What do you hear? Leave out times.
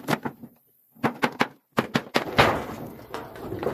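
Old wooden boards being lifted off and handled on a wooden well housing, knocking and clattering against the frame.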